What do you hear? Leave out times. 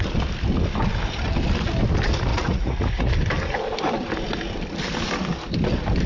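Mountain bike riding fast down a dirt trail: tyres rumbling over the ground, the chain and frame clattering with frequent clicks and knocks over bumps, and wind buffeting the microphone.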